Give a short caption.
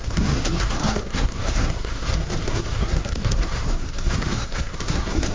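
Heavy rain drumming on a car's windshield and body, heard from inside the cabin: a dense patter of sharp drop hits over a steady low rumble.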